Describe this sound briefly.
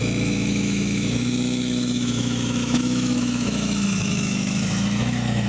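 Subaru Rally Team USA Impreza rally car's turbocharged flat-four engine running at a lumpy idle, with repeated throttle blips that make the revs rise and fall.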